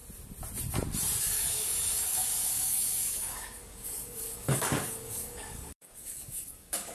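Cordless screwdriver running for about two and a half seconds as it backs out a screw, then a single sharp clunk about four and a half seconds in.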